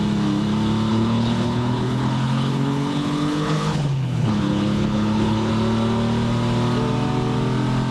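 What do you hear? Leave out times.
Pontiac Fiero race car's engine heard from inside its cockpit, pulling hard and climbing in pitch.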